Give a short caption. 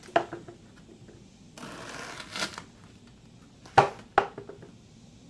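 A large blade cutting through a foam pool noodle on a wooden workbench.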